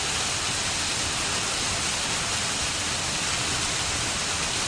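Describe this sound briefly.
Steady, even rushing noise with no pitch or rhythm, like a waterfall or pink noise.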